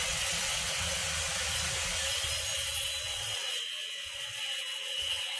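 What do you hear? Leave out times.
Handheld angle grinder running at speed against the work.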